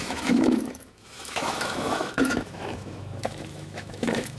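Raw mango pieces coated in salt and turmeric dropped by hand into a clear jar, knocking against its sides and against each other in several separate clinks, loudest at the start and about half a second in.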